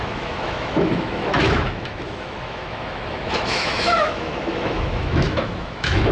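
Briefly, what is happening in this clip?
Semi-truck running as it manoeuvres at low speed, with several short bursts of hissing and a few low thumps.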